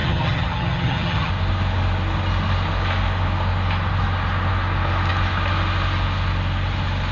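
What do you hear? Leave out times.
Hitachi Zaxis 170W wheeled excavator's diesel engine running and building up under hydraulic load as it swings and works its boom.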